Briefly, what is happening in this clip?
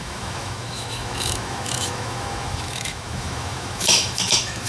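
Kitchen prep clatter of a knife, chayote pieces and a small steel strainer on a wooden cutting board: a few scattered sharp taps.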